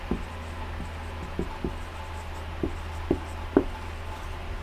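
Marker pen writing on a whiteboard: a string of short, separate strokes and taps of the nib, about eight in five seconds, over a steady low hum.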